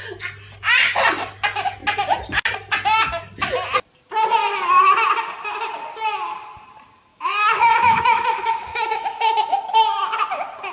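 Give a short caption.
Baby belly laughter in short repeated bursts.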